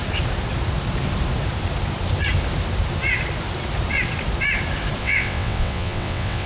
Soundscapes > Nature
Morning Birds in City Park
A recording of the morning birds in a city park in Nashville TN. Equipment: Pair omni Clippy EM272 mics. Zoom F3 field recorder.
field-recording, breeze, bird, ambiance, birds, citypark, nature, forest